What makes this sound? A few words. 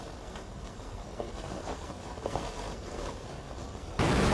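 static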